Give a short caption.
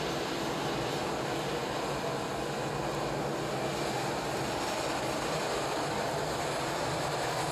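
Airbus A320 jet engines running as the airliner taxies.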